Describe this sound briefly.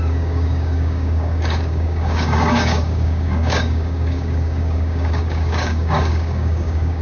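Backhoe loader's diesel engine running steadily with a deep, even drone. A few sharp knocks come through over it.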